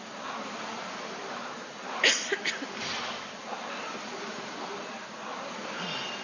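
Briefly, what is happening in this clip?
Air-resistance rowing machine's fan flywheel whirring steadily as it is rowed hard.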